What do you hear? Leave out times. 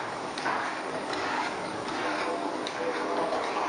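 Rotary egg breaking and separating machine running: its stainless steel cracker arms and cups click and clatter in a steady, regular rhythm as eggs are fed in, cracked and split.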